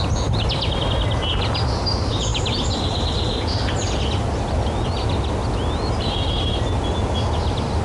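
Several songbirds singing and calling at once: quick series of high chips, rapid trills and buzzy trills, over a low steady rumble.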